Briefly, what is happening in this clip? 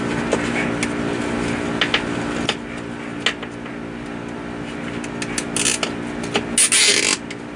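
Hands working a sump-pump sensor probe into place on a PVC discharge pipe: scattered small clicks and knocks.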